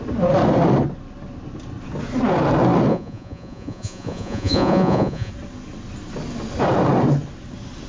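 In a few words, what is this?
windscreen wiper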